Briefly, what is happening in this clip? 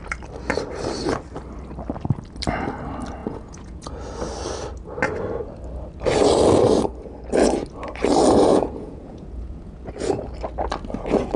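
Close-miked eating of instant ramen: wet chewing and crunching mouth sounds throughout.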